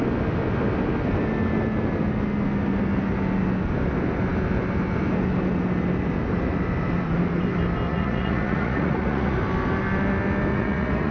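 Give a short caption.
Motorcycle engine running at a steady highway cruise, heard from the rider's seat under a heavy rush of wind and road noise.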